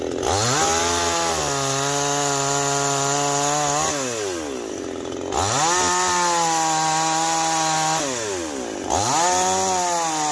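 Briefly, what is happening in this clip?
Neo-Tec NCS5800 58cc two-stroke chainsaw, a Zenoah clone, bucking ash logs.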